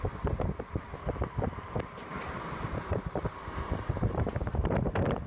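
Wind buffeting the microphone in irregular low rumbling gusts and thumps, heavier near the end.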